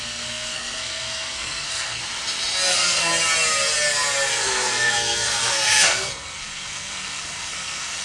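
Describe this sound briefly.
Angle grinder cutting steel tubing in three long passes, its whine sagging in pitch as the disc bites and recovering as it eases off. Between the cuts it keeps running more quietly.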